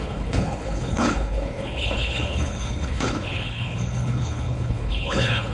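Hands handling a TV's main circuit board and cable connectors against the metal chassis: a few sharp clicks, the loudest about a second in, and several short scraping sounds, over a steady low hum.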